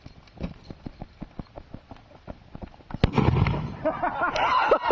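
Upside-down-loaded 2-inch firework mortar shell: its fuse fizzes and crackles with rapid pops, then a loud bang about three seconds in, followed by a sustained rushing crackle of sparks. The shell goes off at ground level in the tube instead of launching, because it was loaded the wrong way.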